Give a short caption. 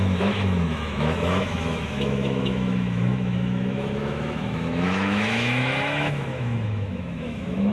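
Turbo-diesel pickup engine revving hard as the truck is driven off, its pitch falling and rising several times, with a rush of exhaust noise on the hardest pulls.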